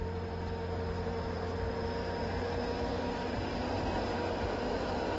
Soundscapes > Urban
A tram passing the recorder in a roundabout. The sound of the tram can be heard. Recorded on a Samsung Galaxy A54 5G. The recording was made during a windy and rainy afternoon in Tampere.